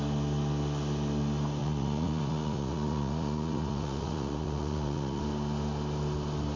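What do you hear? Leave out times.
Outboard motor on a small open boat running steadily at speed, with wind and rushing water.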